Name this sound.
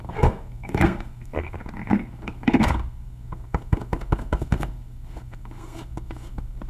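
latex balloon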